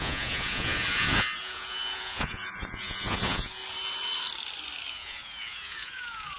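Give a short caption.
Makita DGA504Z cordless angle grinder cutting through 3 mm steel plate with a cut-off disc, a harsh grinding hiss broken by a few abrupt edits.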